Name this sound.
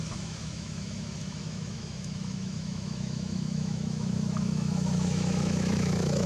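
vehicle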